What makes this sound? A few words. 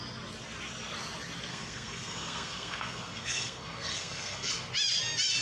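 monkey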